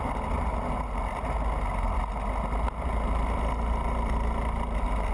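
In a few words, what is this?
kart engine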